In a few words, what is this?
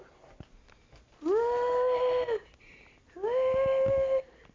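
cat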